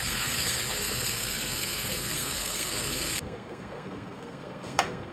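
Masala-coated river-fish steaks sizzling in hot oil, a loud steady hiss that cuts off suddenly about three seconds in. After that it is quieter, with two short sharp clicks near the end.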